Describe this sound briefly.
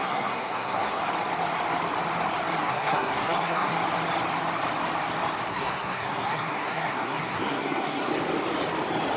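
Hong Kong MTR M-Train electric multiple unit running, heard from inside the passenger car: a steady rumble of wheels and running noise.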